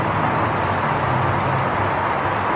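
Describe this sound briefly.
Outdoor background ambience.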